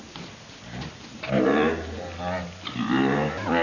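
Garbled, voice-like sounds from a failing VHS tape's playback, two drawn-out utterances of about a second each over a steady low hum. The distortion comes from a worn or damaged tape or a faulty VHS player.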